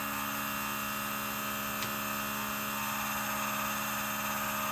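Electric fuel pump running with a steady hum. It is not building fuel pressure, with little fuel in the system.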